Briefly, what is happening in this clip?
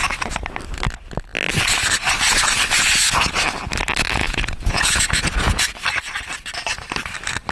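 Handling noise: a GoPro Hero 3 camera rubbing and scraping against a life jacket and clothing, with irregular rustles and knocks.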